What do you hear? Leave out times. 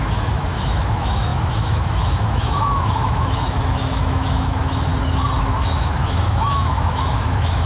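Outdoor ambience of birds and insects.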